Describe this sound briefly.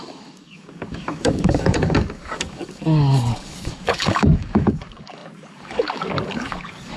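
Sit-on-top kayak being paddled, the paddle blades splashing in the water and knocking.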